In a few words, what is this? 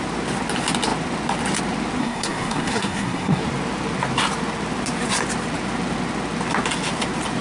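playing cards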